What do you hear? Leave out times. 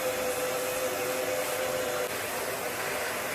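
Vacuum cleaner running steadily: a constant whine over rushing air.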